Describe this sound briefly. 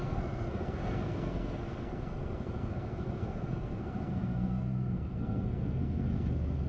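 Motorcycle engine running steadily under the rider while riding slowly in traffic, with road noise.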